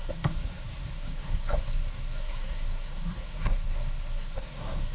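Steady low rumble of water and wind around a plastic fishing kayak, with a few short, sharp knocks scattered through it as a hooked trout is fought on a spinning rod.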